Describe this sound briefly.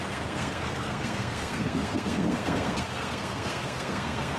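Freight train of covered grain hopper cars rolling past: a steady rumble of steel wheels on rail, with occasional clacks as wheels cross rail joints.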